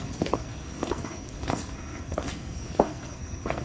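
Footsteps of people walking at an unhurried pace, a step about every half to two-thirds of a second.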